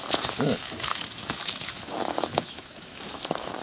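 Sheep crunching pieces of raw carrot fed from a hand: a run of irregular crisp clicks and crackles.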